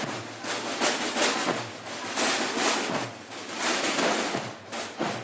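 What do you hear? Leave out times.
Marching snare drums of a bugle-and-drum band beating a processional cadence of rapid rattling rolls.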